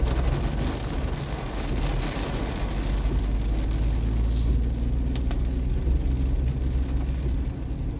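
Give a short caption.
Car cabin sound while driving on a wet road: a steady low rumble of engine and road with tyre hiss from the wet surface.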